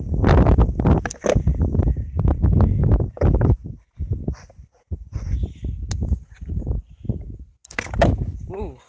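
Skateboard wheels rolling over rough asphalt, a loud rumble with small clacks that pauses briefly about three and a half seconds in. Near the end the board hits the ground with a sharp smack during an attempted trick.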